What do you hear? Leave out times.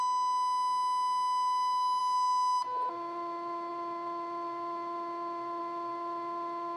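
Audio feedback from a keyed Roadking CB radio's talkback circuit.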